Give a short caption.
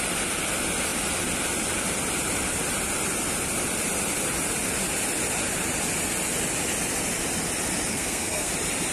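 Heavy ocean surf.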